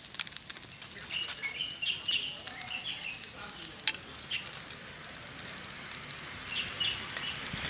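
Small wood fire burning, with scattered sharp crackles and pops, while birds chirp repeatedly in the background. Near the end come a few low knocks as metal tongs are pushed in among the burning wood.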